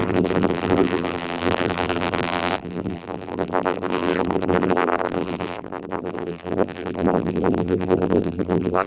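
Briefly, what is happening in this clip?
Ocean surf breaking and washing up on a sandy beach, with wind buffeting the microphone.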